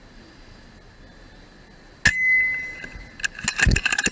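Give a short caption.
A single shot from a .177 FX Dreamline PCP air rifle.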